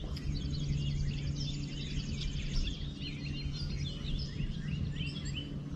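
Several songbirds chirping and singing, with a rapid high trill from about half a second in that lasts a couple of seconds. Beneath them runs a low rumbling noise and a faint steady low hum.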